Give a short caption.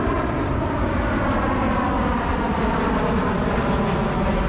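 Aircraft flying by, a steady engine noise whose tone slowly falls in pitch while it grows a little louder.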